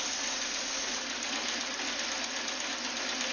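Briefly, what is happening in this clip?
Working model Marion 91 steam shovel running.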